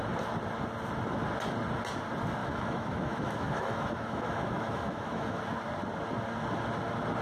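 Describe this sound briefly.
Steady rushing background noise, with a few sharp taps from a baby slapping a small toy drum.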